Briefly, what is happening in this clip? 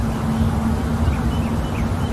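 Outdoor ambience: small birds chirping and calling in short scattered notes.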